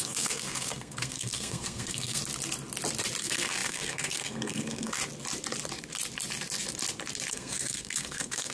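Foil wrapper of a Pokémon Champion's Path booster pack crinkling in the hands with irregular crackles as it is handled and worked open.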